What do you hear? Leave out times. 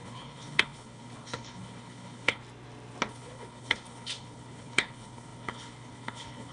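Kitchen knife cutting canned ham on a wooden cutting board: sharp separate knocks as the block is sliced, growing quicker and closer together as the slices are diced into small cubes.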